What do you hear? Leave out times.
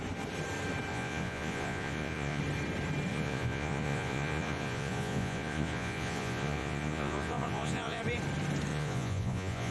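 Speedboat outboard motor running steadily at speed, a constant drone mixed with rushing wind and water.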